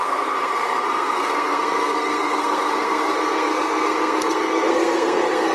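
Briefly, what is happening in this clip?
Electric motors and gearboxes of radio-controlled tracked dump carriers whining steadily.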